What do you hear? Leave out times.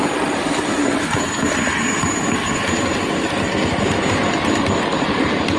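Model train running along the layout's track: a steady rumble of rolling stock with small ticks.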